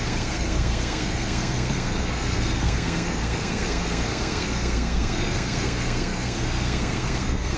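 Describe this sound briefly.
Steady rushing noise of a heavy rainstorm with wind, without a break.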